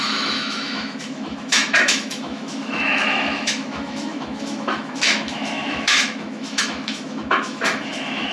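A man breathing hard and blowing out forcefully as he strains through heavy bench-press reps on a plate-loaded lever machine. Several sharp snaps are heard, the loudest about five and six seconds in, over a steady low hum with an even pulse.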